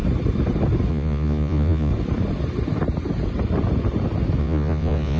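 Wind buffeting the microphone on a moving motorcycle: a loud, continuous low rumble.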